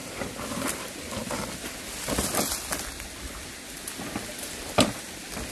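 Dry leaves and twigs crackling and rustling as people move through the undergrowth, with two sharp snaps near the end.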